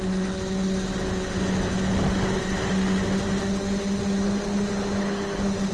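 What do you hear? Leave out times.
Quadcopter's electric motors and propellers running close to the onboard camera, a loud steady buzzing hum.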